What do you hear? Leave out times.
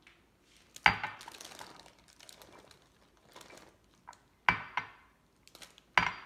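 Kitchen handling as butternut squash is measured out by the cup and tipped into a crockpot.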